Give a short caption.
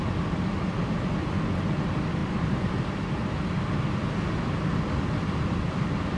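Steady outdoor background noise with a low rumble, even throughout, with no distinct events.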